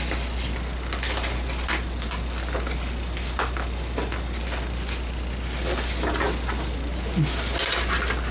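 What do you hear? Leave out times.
Paper envelopes being opened by hand.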